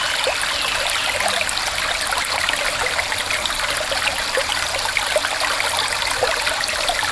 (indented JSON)
{
  "title": "乾溪, 成功里, Puli Township - Stream sound",
  "date": "2016-04-26 12:52:00",
  "description": "Stream sound\nBinaural recordings\nSony PCM D100+ Soundman OKM II",
  "latitude": "23.97",
  "longitude": "120.90",
  "altitude": "484",
  "timezone": "Asia/Taipei"
}